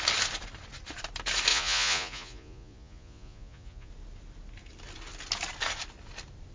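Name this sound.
paper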